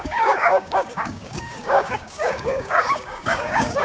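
Several chained sled dogs barking and yipping, with short calls overlapping one another throughout.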